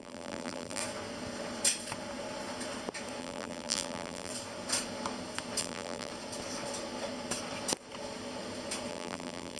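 A steady mechanical hum, with scattered sharp clicks and knocks at irregular intervals.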